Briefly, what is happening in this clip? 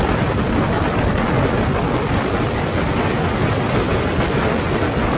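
Steady, even rumble of a vehicle on the move, deepest in the low range, with a few faint ticks over it.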